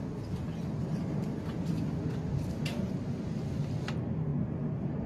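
Steady low rumble with a few sharp, light clicks, about one a second, as small parts are handled and fitted onto a Honda GX35 engine's cylinder head.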